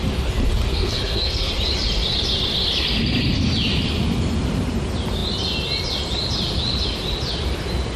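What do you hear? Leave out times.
Woodland songbirds singing: bursts of high, quick, trilled phrases repeating with short pauses over a faint low background rumble.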